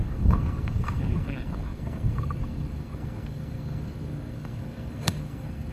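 A golf club striking a ball once, a sharp click about five seconds in, over a steady low outdoor background.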